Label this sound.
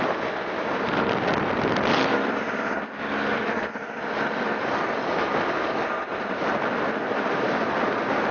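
motorcycle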